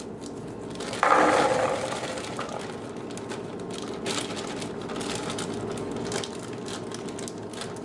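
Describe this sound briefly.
Plastic cranberry bag being snipped open with scissors and crinkled as fresh cranberries are emptied into a plastic colander in a stainless steel sink.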